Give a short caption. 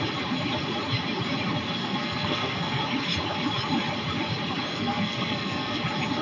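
Flexwing microlight trike's pusher engine and propeller running steadily in cruise flight, an even drone with a rush of air that holds level throughout.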